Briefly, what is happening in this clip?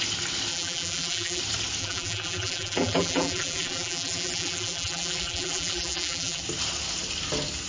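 Ginger-garlic masala paste and green chillies sizzling in hot oil in an aluminium kadai, with a steel spoon scraping and clicking against the pan as it is stirred.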